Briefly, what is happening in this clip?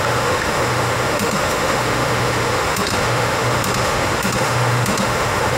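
Six sharp double clicks, each a press and release of a computer mouse button, spaced irregularly as a number is clicked into an on-screen keypad. A faint low steady hum runs beneath.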